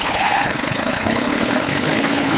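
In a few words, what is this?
tractor engine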